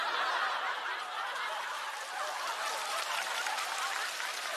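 Studio audience laughing and applauding, breaking out at once after a punchline and holding steady.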